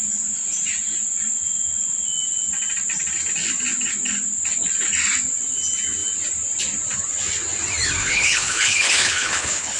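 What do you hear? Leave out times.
Kittens and cats moving in a plastic tub lined with a cloth: soft rustling, scratching and light clicks of claws on the plastic, busier in the later part. A steady high-pitched insect drone runs underneath.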